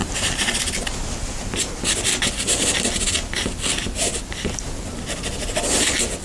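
Soft pastel stick scratching across a painted surface in faint, short, irregular strokes as marks are laid down.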